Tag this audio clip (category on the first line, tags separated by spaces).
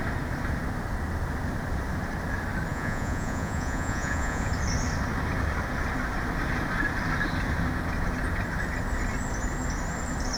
Soundscapes > Nature
alice-holt-forest artistic-intervention data-to-sound Dendrophone field-recording natural-soundscape nature phenological-recording raspberry-pi sound-installation weather-data